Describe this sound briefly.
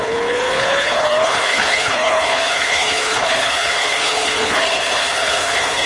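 Minardi Formula One car's Cosworth V10 heard onboard, accelerating hard with quick upshifts: the high-pitched note climbs and drops back at each change.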